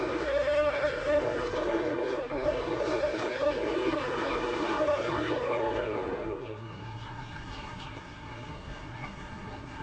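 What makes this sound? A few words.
steam whistle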